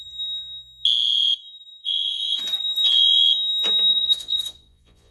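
Wheelock MIZ fire alarm horn sounding in alarm on a smoke detector test: three harsh pulses about a second apart over a steady high tone, stopping about four and a half seconds in. Keys and handling rattle near the end.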